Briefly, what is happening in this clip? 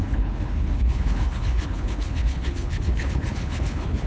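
Hand wet-sanding of an aluminum wheel rim with 240-grit sandpaper wrapped in a rag.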